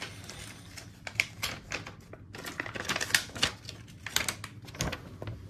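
Paper instruction leaflet being unfolded and handled: an irregular run of crackles and clicks.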